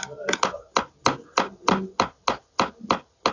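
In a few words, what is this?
toy knife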